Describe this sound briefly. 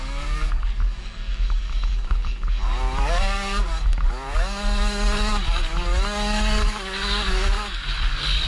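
KTM 65 two-stroke motocross bike engine revving hard, its pitch climbing in several runs and dropping back at each gear change. Heavy wind rumble on the bike-mounted camera's microphone.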